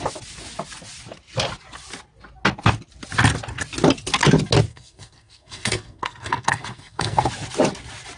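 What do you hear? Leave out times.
A cloth rubbing and wiping over the plastic casing of an electric fan heater, with irregular knocks and clicks as the heater is handled and turned over.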